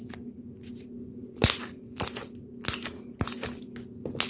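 Glitter slime being pressed and folded by hand, its trapped air bubbles bursting in sharp, crackly pops, about five of them, the loudest about one and a half seconds in.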